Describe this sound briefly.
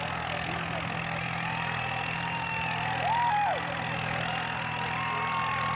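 Swaraj 855 tractor's diesel engine running steadily while the tractor balances on its rear wheels in a wheelie stunt.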